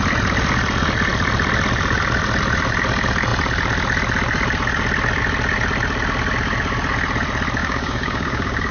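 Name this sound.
diesel engine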